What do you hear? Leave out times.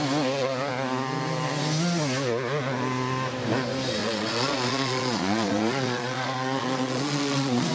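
Several 250 cc two-stroke motocross bikes racing, their engines revving up and falling off in overlapping pitches as riders work through the corners.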